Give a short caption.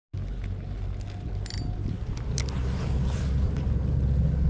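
Wind buffeting the microphone.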